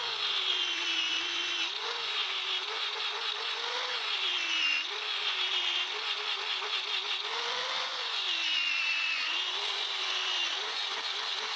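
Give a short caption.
Angle grinder with an abrasive disc grinding a metal dagger's guard and blade. The motor whine keeps sagging in pitch as the disc bites into the metal and rising again each time it eases off.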